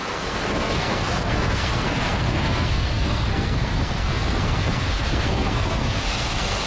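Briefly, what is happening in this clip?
Lake Superior waves breaking and washing over shoreline rocks, with strong wind buffeting the microphone in a low rumble.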